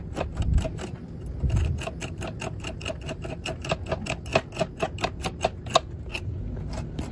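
A table fork raked through an evaporator coil's bent fins to straighten them, giving a quick run of sharp clicks, several a second, that thins out near the end.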